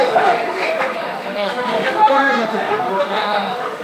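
Several people talking over one another: indistinct crowd chatter in a large indoor room.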